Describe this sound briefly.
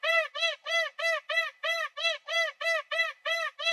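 A low outdoor background hum with faint scattered ticks.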